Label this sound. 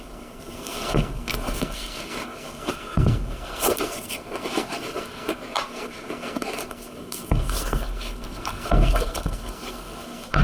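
knocks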